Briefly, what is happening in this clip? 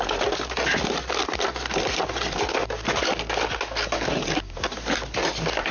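Plastic blister trays and cardboard boxes of action figures being handled and pulled apart: dense crinkling, scraping and tapping of packaging. A steady low hum runs underneath.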